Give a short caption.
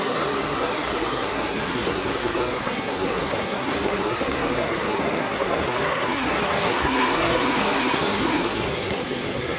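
Ocean surf breaking and washing onto a beach.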